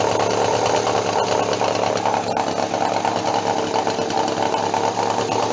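Small gas engine of a motorized-bicycle engine kit running steadily, with a fast, even pulse.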